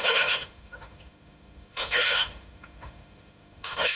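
A metal utensil scraping around the inside of a stainless steel saucepan, stirring pasta into thick clam chowder: three short scraping strokes about two seconds apart.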